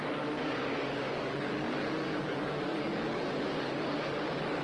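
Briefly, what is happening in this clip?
Several racing four-wheeler ATV engines running together, their overlapping notes shifting in pitch as the riders rev and lift.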